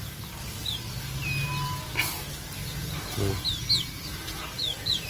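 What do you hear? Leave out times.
Birds chirping: scattered short, high, falling chirps over a low steady hum.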